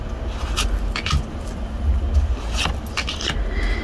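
Trading cards being handled in a stack, sliding and flicking against each other: a few short soft clicks and scrapes, the loudest about a second in, over a faint steady hum.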